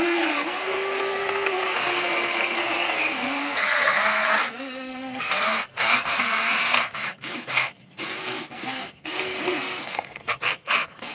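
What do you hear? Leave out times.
Electric motors of a Huina remote-control excavator whining as the arm, bucket and cab move, the pitch stepping up and down. The whine stops and starts repeatedly.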